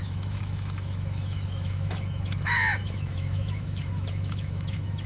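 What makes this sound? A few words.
crow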